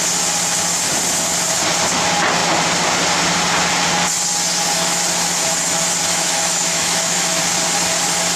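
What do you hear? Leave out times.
Sawmill machinery running: a continuous loud mechanical din with a steady low hum and high saw-like noise.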